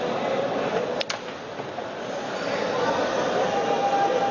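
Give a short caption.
Steady chatter of a crowd of spectators around a pool table.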